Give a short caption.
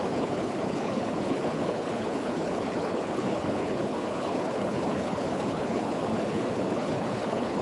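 Steady rushing of a flowing river's current, an even noise that does not change.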